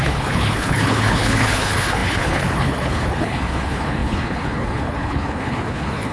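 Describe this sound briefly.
Steady road traffic noise.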